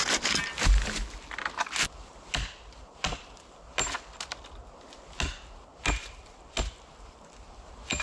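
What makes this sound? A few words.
hand saw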